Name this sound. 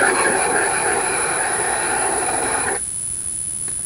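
garden hose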